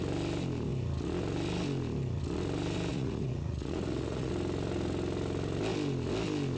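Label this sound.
motorcycle engine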